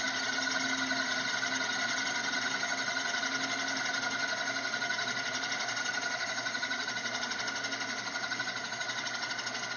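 Euler's Disk, a heavy steel disc, spinning and rolling on its mirrored base with a fast, steady whirring rattle that fades slowly near the end.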